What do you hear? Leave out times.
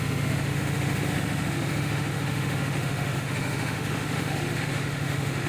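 Sawmill log bandsaw and its engine running with a steady low hum.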